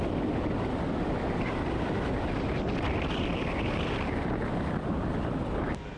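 Wind buffeting the microphone from a moving van, with road noise beneath. It drops sharply quieter about five and a half seconds in.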